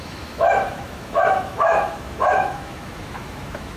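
A neighbour's small dog barking, four barks about half a second apart starting about half a second in.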